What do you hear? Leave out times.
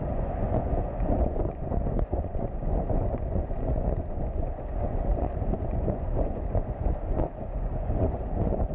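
Loud, steady wind rush buffeting the microphone, over the low road rumble of a flatbed tow truck on the move.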